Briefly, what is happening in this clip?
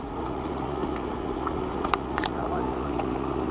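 Jeep Wrangler engine running low and steady as the Jeep crawls slowly over rock, with scattered clicks and crunches from the tyres and stones. Faint voices in the background.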